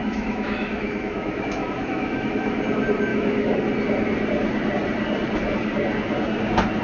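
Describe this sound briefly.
O gauge model trains running on the layout: a steady hum of the locomotives' electric motors and wheels rolling on the three-rail track, with a few sharp clicks.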